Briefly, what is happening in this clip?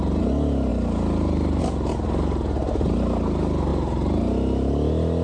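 Honda XR190 motorcycle's single-cylinder engine running, its revs rising and falling again and again.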